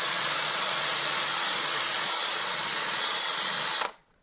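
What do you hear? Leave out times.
Cordless drill spinning a sanding disc against foam rubber, shaping a motorcycle seat.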